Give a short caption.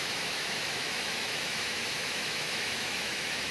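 Water spilling over the crests of a concrete barrage weir and falling into the channel below: a steady, even rush of falling and splashing water.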